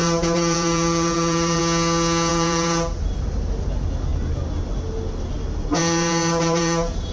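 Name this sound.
vehicle horn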